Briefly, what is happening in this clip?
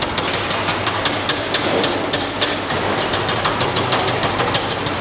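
Diesel engines of a Liebherr hydraulic excavator and a Mercedes NG dump truck running.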